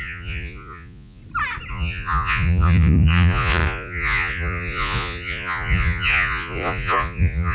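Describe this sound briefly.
Birds calling with many short, repeated calls, a flock of crow-like birds, with low rumbling on the microphone now and then.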